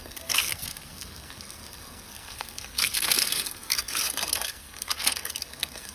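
Aluminium foil crinkling in a few short rustles as the foil packets are handled with tongs, the longest about two and a half seconds in.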